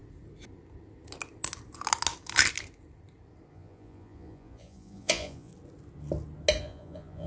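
Food being handled in a steel bowl: a burst of crackling, crunchy rustles, then two sharp metallic knocks with a short ring, about a second and a half apart.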